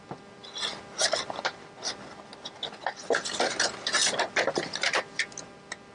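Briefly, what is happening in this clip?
Small metal brads clicking and rattling as they are handled and picked through, with light rustling.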